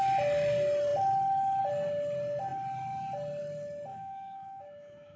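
Railway level-crossing warning alarm sounding its two-tone signal, alternating between a lower and a higher tone about every three-quarters of a second, warning that a train is at the crossing. Under it a train rumbles past. The alarm fades out toward the end.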